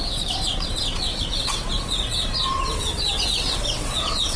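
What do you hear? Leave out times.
A group of young chicks peeping continuously, many short high-pitched cheeps overlapping.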